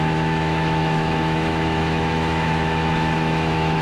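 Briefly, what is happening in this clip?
Suzuki outboard motor running steadily at speed while towing an inflatable ride.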